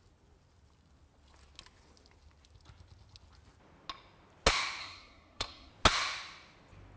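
Three sharp metal-on-metal strikes, like a hammer hitting steel parts, about four and a half seconds in. The first and last ring on for about a second.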